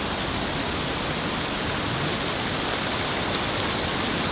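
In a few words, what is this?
flowing water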